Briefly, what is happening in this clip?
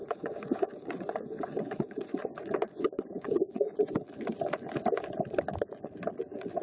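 Underwater sound through a phone's microphone: a dense, continuous crackle of clicks over a muffled low wash.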